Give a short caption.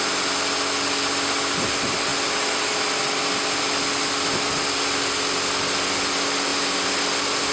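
High-pressure water jets from the gantry arm of an AA4C AA-360RD touchless car washing machine spray a car with a steady loud hiss. Beneath it runs the even hum of the machine's pump motor.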